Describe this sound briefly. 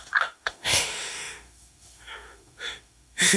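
A person's breathy vocal sounds: a few quick puffs and clicks.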